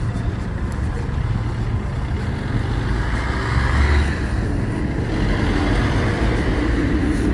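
Road traffic noise: a car passing, swelling to its loudest about three and a half seconds in, over a steady traffic hum.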